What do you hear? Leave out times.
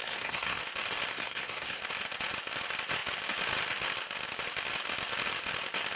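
Hot Fireworks 'Magic Castle' consumer fountain burning.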